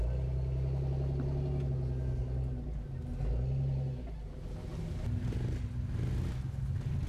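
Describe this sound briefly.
Off-road rock-crawler buggy engine running at low revs as the buggy crawls over rough ground, with short blips of throttle.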